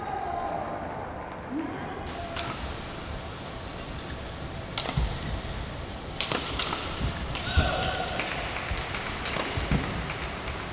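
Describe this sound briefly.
Badminton rally.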